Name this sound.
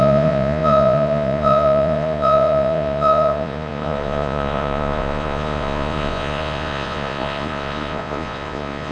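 crossing bell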